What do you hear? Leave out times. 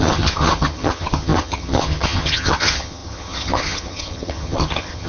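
Close-miked mouth sounds of a person biting and chewing a large stuffed bun dipped in sauce, full of quick wet clicks and smacks that come thick and irregular.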